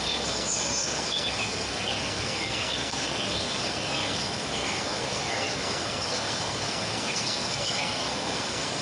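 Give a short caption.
Evening outdoor ambience by a lake: a steady high insect trill with clusters of short bird chirps and calls coming and going.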